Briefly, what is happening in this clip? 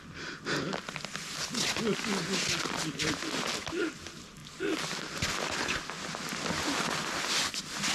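Boots stepping and scuffing on snow-dusted ice, with scattered sharp knocks and clicks.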